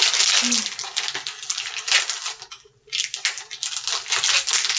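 Thin plastic bags crinkling and rustling in irregular crackles as they are handled and pulled at to get them open, with a short pause near the middle.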